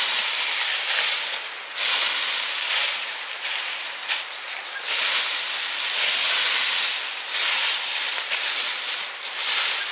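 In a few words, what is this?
leaf rustling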